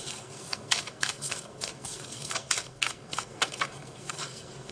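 A deck of Light Seer's Tarot cards being shuffled overhand, the cards slapping and clicking against each other in irregular sharp snaps.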